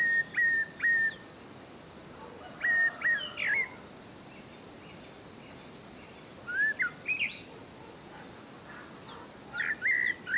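Great tit calling: four short bursts of three or four clear notes each, spaced a few seconds apart.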